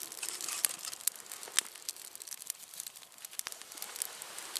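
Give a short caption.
Small campfire of dry kindling and sticks crackling, with frequent sharp pops and rustling swells now and then.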